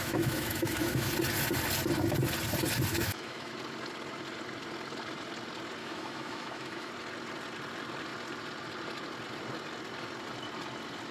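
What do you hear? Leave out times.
Onion and spice paste frying in a nonstick pan, sizzling loudly while a wooden spatula stirs it, with many quick knocks and scrapes of the spatula against the pan.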